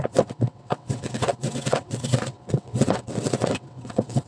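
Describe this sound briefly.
Large kitchen knife cutting partly frozen pork on a wooden cutting board: a run of irregular knocks and taps as the blade goes through the meat and strikes the board.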